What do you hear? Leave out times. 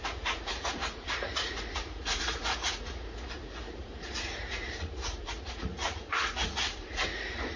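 Hands working moist potting soil in a plastic tub.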